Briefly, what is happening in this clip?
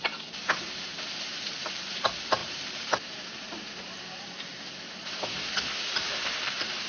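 Spring roll filling stir-frying in a pan: a steady sizzle with frequent sharp clicks and taps of the spatula against the pan.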